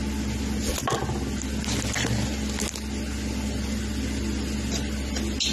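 Steady low hum with a few faint clicks, and a budgerigar starting to chirp near the end.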